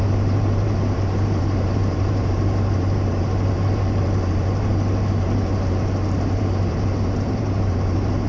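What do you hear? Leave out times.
A vehicle being driven at a steady speed, heard from inside the cabin: a constant low engine hum under a steady rush of road and tyre noise.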